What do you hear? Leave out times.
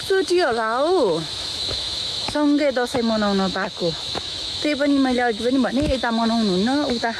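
Steady high-pitched drone of insects chirring in the surrounding vegetation, heard under a woman's talking.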